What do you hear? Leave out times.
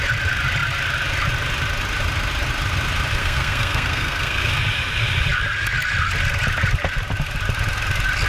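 Go-kart engine at racing speed, its note rising and falling as the kart accelerates and slows, with heavy wind rumble on the onboard microphone.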